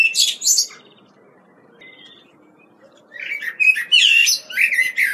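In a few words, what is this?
songbird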